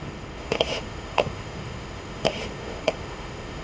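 Plastic digging scoop and dug soil with gravel being handled, giving about five short, sharp clicks and knocks at irregular intervals.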